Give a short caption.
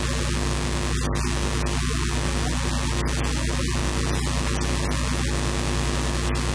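Steady electrical mains hum with a constant hiss of static, and no voice audible.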